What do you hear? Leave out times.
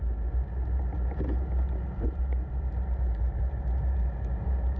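Underwater sound from a camera towed behind a boat: a steady low rumble of water rushing past the camera housing, with the towing boat's engine and propeller carried through the water as a steady drone of several tones. Occasional faint knocks and clicks come through.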